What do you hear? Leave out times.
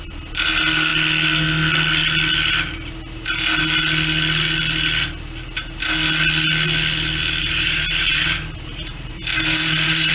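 Wood lathe running with a steady hum while a hand-held turning gouge cuts a small spinning wooden blank held in a chuck.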